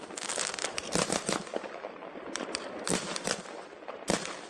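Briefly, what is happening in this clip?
Fireworks display: aerial shells bursting in a continuous run of sharp bangs at irregular intervals, often several in quick succession.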